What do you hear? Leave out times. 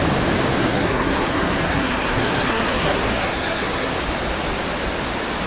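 Ocean surf.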